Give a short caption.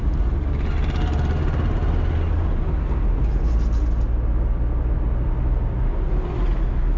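Maruti 800's 796 cc three-cylinder petrol engine running while the car drives, with steady low road rumble and tyre noise.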